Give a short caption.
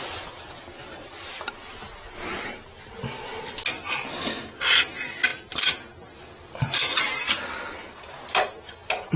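Irregular clicks, knocks and short scrapes of hands and tools handling a porcelain toilet.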